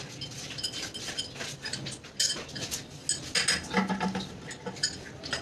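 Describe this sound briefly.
Irregular clinks and knocks of hard ceramic and metal, from hands and tools working on a toilet bowl and tank.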